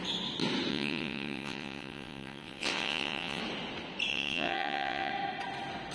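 Badminton rally in a large hall: sharp racket strikes on the shuttlecock, the loudest about half a second in and another near the three-second mark, between shoes squeaking on the court floor.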